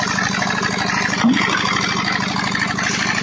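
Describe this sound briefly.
Stationary flywheel engine running steadily, belt-driving the tubewell's pump, which is delivering water from its outlet pipe: the pump is primed and working.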